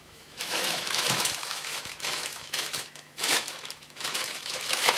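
Clear polythene packaging bag crinkling and rustling as a wrapped vacuum cleaner accessory is handled, in irregular bursts that start about half a second in.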